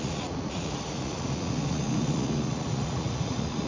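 Aerosol spray paint can hissing in short bursts near the start as paint is sprayed onto a freight car, over a steady low rumble.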